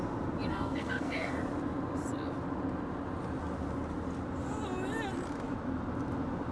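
Steady road and tyre noise inside the cabin of a moving car, with a constant low drone.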